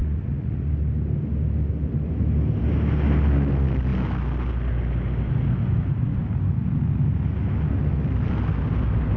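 Propeller aircraft piston engines running with a steady low rumble and a rushing noise over it, a little louder about two and a half seconds in.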